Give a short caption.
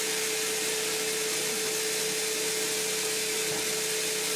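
Large band sawmill blade cutting lengthwise through a big mahogany log: a steady, loud sawing noise over the machine's steady hum.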